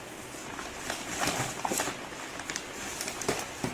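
Brown kraft paper wrapping crinkling and rustling as hands pull it open, a run of sharp crackles that gets busier about one and a half seconds in.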